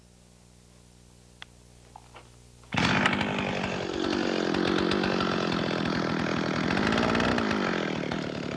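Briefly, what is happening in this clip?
Two-stroke chainsaw idling.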